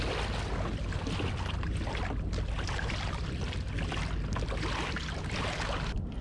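Strong gusty wind rumbling on a GoPro Hero 8's microphone out on open water in a fishing kayak, with irregular rushes of wind and water. The hiss eases a little near the end.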